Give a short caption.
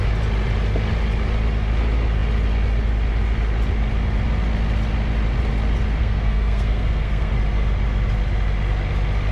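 Triumph Tiger 1200 motorcycle's inline three-cylinder engine running at a steady speed while the bike is ridden.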